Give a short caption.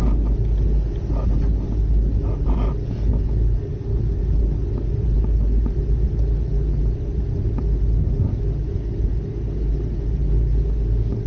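Steady low rumble from inside a moving ropeway gondola cabin riding the cable.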